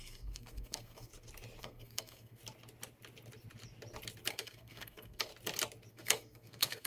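Irregular light plastic clicks and rattles of a Honda Motocompacto's wiring connectors and cables being handled and pulled through its plastic body panels, coming thicker in the second half.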